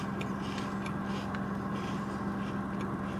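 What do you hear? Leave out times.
Crunching and chewing of a crisp chocolate sandwich cookie with a cashew-butter filling.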